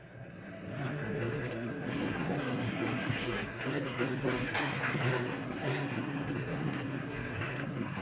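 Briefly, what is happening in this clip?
Pacific Electric Red Car interurban streetcar running along street track.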